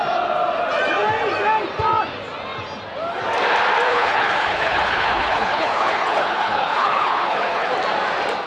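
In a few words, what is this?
crowd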